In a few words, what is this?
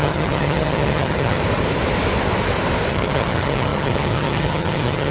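ocean waves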